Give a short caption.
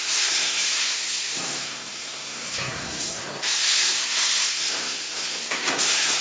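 Hydraulic open-die forging press working a glowing hot steel ingot: loud hissing with scattered knocks and clanks, the sound changing abruptly a few times.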